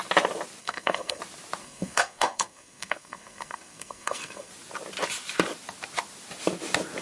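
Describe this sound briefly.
Small plastic LED driver case being handled and pried at its clip-together seam with a screwdriver: irregular plastic clicks, taps and scrapes, with a few sharper clicks.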